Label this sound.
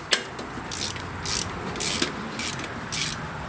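ratchet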